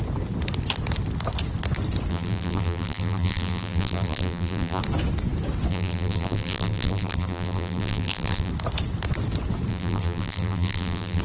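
Wood fire burning in a fireplace, crackling with irregular sharp pops over a steady low rumble.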